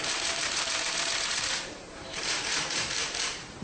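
Press cameras' shutters clicking in rapid bursts, two runs of about a second and a half each, the second a little fainter.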